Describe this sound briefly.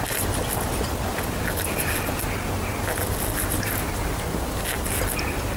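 A man gulping and swallowing as he drinks straight from an upturned glass bottle, heard as faint, irregular gulps over a steady low background noise.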